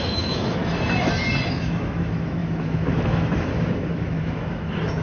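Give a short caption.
Freight train of autorack cars rolling past close by, steel wheels on rail with a steady rumble.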